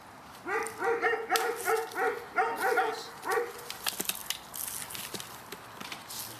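Doberman pinscher barking in a fast run of about ten deep barks over some three seconds, then stopping.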